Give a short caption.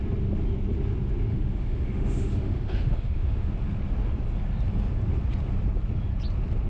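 Steady wind buffeting and road rumble on a GoPro action camera's microphone while riding along a paved road.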